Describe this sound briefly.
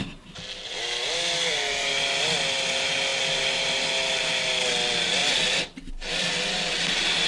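Power drill spinning a socket on a flexible shaft extension to tighten the nut that clamps a plywood pulley blank in its jig. A few clicks of the socket going onto the nut come first.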